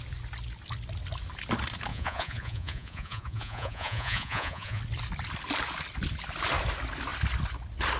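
Hands splashing and squelching in shallow muddy water, a string of irregular sloshes, over a steady low rumble.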